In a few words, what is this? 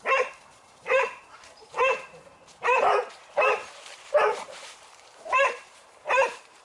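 dog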